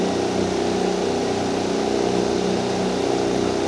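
An engine running steadily: a constant drone that holds one pitch throughout.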